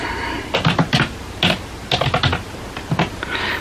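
Typing on a computer keyboard: irregular key clicks in short runs with pauses between them.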